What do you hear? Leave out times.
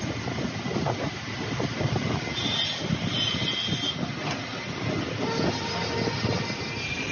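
Crankshaft grinding machine running with a steady mechanical noise. A high hiss from the grinding wheel comes in three spells.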